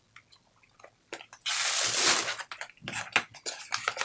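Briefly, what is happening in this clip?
Cardboard battery packaging being handled and opened: a few light clicks.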